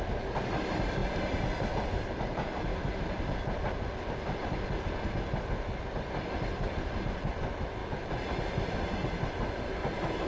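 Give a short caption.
EP20 electric locomotive passing at speed with a long passenger train.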